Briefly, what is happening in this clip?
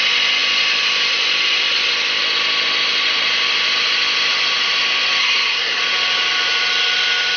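Kubota B3030 compact tractor's three-cylinder diesel engine running steadily under load while its front-mounted snowblower throws snow.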